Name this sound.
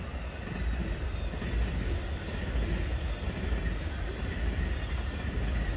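passenger train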